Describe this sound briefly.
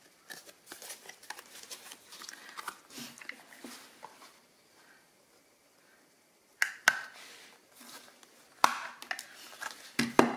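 Rustling of card envelopes being handled.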